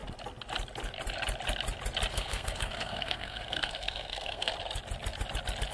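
Toy tractor running with a rapid, even putt-putt engine chug of about eight beats a second.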